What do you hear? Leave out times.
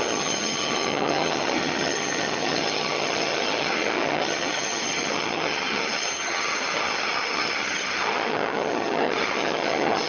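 Westinghouse-Amrail R68 subway train running in through a curving tunnel and into the station, with loud high-pitched steel wheel squeal on the curved track over the rumble and clatter of the wheels on the rails.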